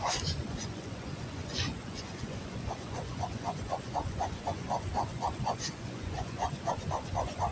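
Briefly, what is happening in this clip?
Fineliner pen hatching on kraft paper.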